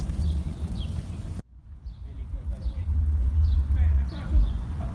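A low, uneven rumble under distant voices, which drops out abruptly about a second in and then builds back up.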